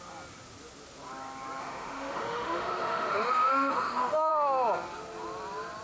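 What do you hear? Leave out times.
Radio-controlled cars running on a dirt track, their motors whining faintly and changing pitch as they speed up and slow down.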